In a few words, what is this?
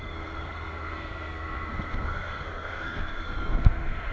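motorboat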